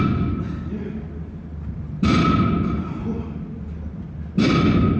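Three sharp impacts about two and a quarter seconds apart, each ringing out and fading over about a second.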